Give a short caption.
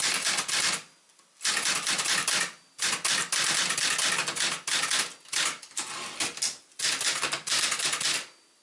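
Brother Prestige 688 Tabulator portable manual typewriter being typed on.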